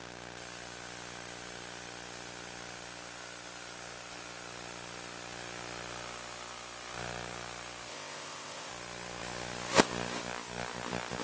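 Multirotor camera drone's propellers running in a steady buzzing hum. About nine and a half seconds in there is a sharp knock, followed by irregular knocking and crackling.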